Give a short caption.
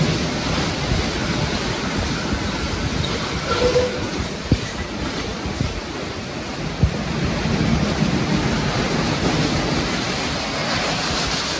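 Istobal M'NEX 22 rollover car wash running a brush pass: its rotating brushes work over the car with water as the gantry travels, giving a steady rushing noise.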